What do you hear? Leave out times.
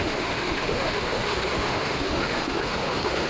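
Water of a small cascading backyard pond waterfall running steadily over its rock drops and splashing into the pond.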